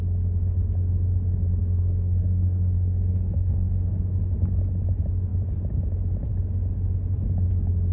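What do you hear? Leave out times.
Car driving at low speed.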